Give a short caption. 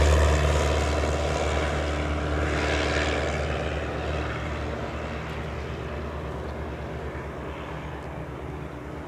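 Piper L-4 Grasshopper's small four-cylinder piston engine and propeller at full power for a go-around.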